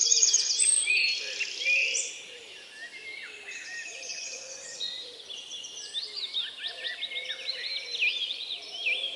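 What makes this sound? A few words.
birds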